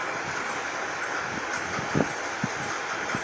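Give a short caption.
Steady mechanical room noise with a brighter hum band, broken by scattered soft low knocks and clicks.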